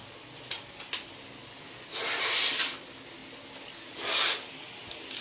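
Someone blowing hard into an opened laptop to clear dust from its parts: two hissing rushes of breath, one of nearly a second about two seconds in and a shorter one about two seconds later. Small plastic clicks from handling the laptop's parts come before and after.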